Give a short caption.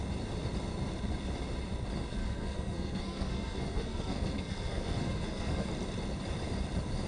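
Onboard sound of a motorcycle riding at steady speed: a constant rumble of wind on the microphone and road noise, with the engine running underneath and faint steady high whines.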